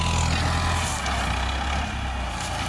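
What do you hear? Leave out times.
Ford farm tractor's diesel engine running steadily while it pulls a seven-disc plough through field stubble.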